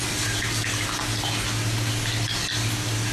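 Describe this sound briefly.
Biting and chewing a hard frozen ice cream bar close to the microphone: scattered small crunches and wet mouth clicks over a steady low hum.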